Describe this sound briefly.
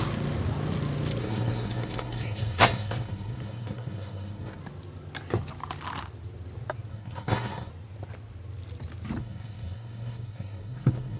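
Handling of a cardboard box of plastic oil bottles.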